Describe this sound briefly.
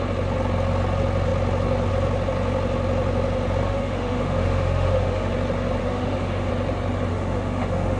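JCB 3DX backhoe loader's four-cylinder diesel engine running steadily under load as the machine works through mud, its note swelling slightly a few times.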